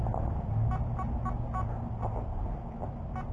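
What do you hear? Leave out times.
Nokta Makro Anfibio Multi metal detector giving short, repeated target beeps as its coil sweeps over the ground, several in quick runs, over a steady low rumble.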